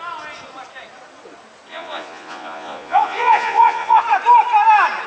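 Distant shouting voices on a football pitch. From about two and a half seconds in comes a loud run of short, high repeated calls, about three a second, lasting about two seconds.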